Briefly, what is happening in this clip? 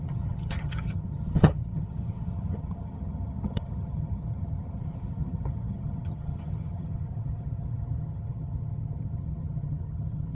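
Bus diesel engine idling with a steady low hum, heard from inside the cabin.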